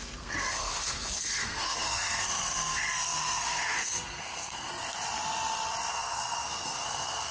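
A bird calls five times, just under a second apart, in the first half, over the faint steady whine of the handmade mini tractor's small motor.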